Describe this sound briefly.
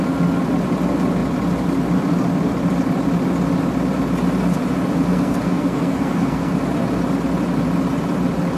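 A heavy diesel engine running steadily at low revs, a constant hum with no revving, heard from inside an excavator cab.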